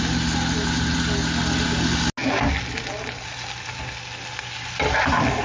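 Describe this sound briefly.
Sliced onions and red chili peppers sizzling as they fry in a pan, with a metal spoon knocking and scraping against the pan as they are stirred.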